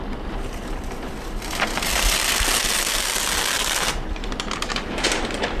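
A printed sheet of transfer paper crinkling loudly as it is handled for about two seconds, starting about one and a half seconds in, followed by a few lighter rustles.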